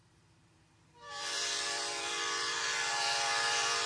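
Metra commuter locomotive's horn sounding one long, steady blast that starts suddenly about a second in.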